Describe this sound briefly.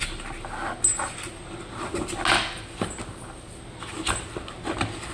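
Scattered metallic clicks and clinks of a small pin-tumbler lock cylinder and a metal follower rod being handled and set down during disassembly. Two knocks stand out as louder.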